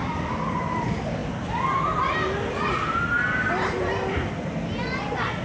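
Young children's high voices calling and squealing while they play, with long drawn-out calls that rise and fall in pitch.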